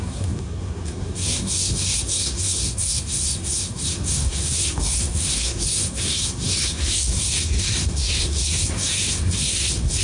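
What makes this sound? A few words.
scrub brush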